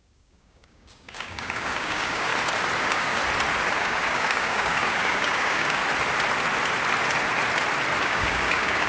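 Audience applause: after a near-silent pause a few scattered claps come in, then the clapping breaks out suddenly about a second in, settles into a steady, dense applause, and cuts off abruptly near the end.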